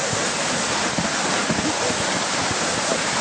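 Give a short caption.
Dogsled gliding over soft, wet glacier snow: a steady rushing noise of the runners sliding through the snow, mixed with wind across the microphone.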